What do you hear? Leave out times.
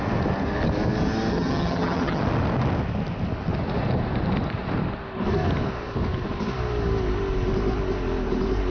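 Yamaha YZ250 two-stroke dirt bike engine under way at road speed, its pitch rising and falling as the throttle and gears change.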